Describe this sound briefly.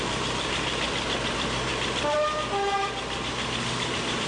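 Class 35 Hymek diesel-hydraulic D7076's Maybach MD870 V16 diesel engine working steadily under way, with wheel and wind noise.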